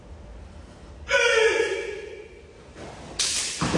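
A karateka's sharp kiai shout about a second in, falling in pitch, followed about two seconds later by a loud noisy swish and thud as he drops to the foam mat.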